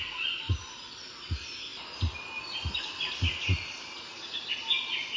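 Rainforest ambience: birds and insects chirping high and busily, over a run of soft, low thuds roughly every two-thirds of a second.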